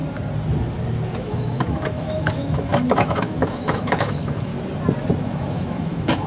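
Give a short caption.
Irregular light clicks and taps of small parts and tools being handled at the needle end of a Singer portable sewing machine.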